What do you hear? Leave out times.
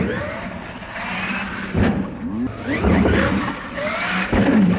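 Radio-controlled monster trucks' motors whining up and down in pitch as they rev again and again, with sharp thuds of the trucks landing, flipping and crashing on the dirt and ramps.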